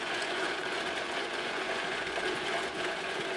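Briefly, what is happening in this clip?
Vitamix blender running steadily on low speed, chopping roasted hazelnuts into a coarse meal.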